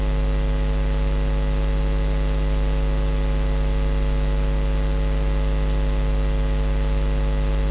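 Steady electrical mains hum with a row of evenly spaced overtones, picked up in the recording's audio chain.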